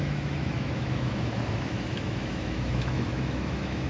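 Road traffic driving past close by, cars and a van, a steady low rumble of engines and tyres.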